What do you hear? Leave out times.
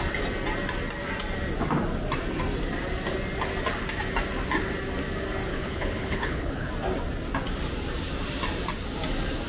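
Fried oyster omelette (egg and oysters) sizzling on a large flat wok while two metal spatulas scrape and clack against the pan, chopping and turning it in many quick strikes.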